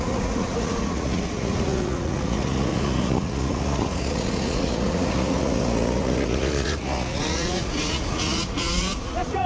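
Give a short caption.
Sport quad's single-cylinder four-stroke engine revving up and down while riding, with other dirt bikes' engines revving around it and wind noise on the microphone.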